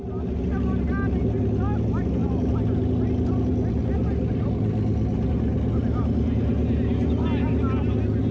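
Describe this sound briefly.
Twin-turbo Coyote 5.0 V8 of a 2014 Mustang idling steadily.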